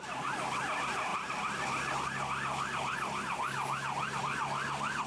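Fire engine siren in its fast yelp, sweeping up and down about three times a second, heard from inside the cab over the steady drone of the engine.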